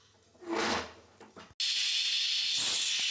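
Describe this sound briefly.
A few metal knocks and clanks from the aluminium pressure cooker's lid and vent weight.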